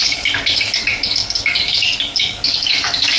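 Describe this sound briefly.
Marinated chicken wings deep-frying in hot oil in a steel wok.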